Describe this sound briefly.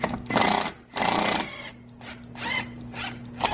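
Cordless screwdriver run in about five short bursts, its small motor whining up to speed each time.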